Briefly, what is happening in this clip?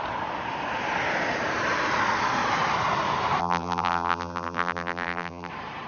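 A vehicle passing by.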